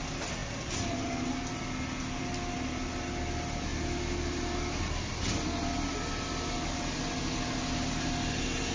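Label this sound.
concrete pump truck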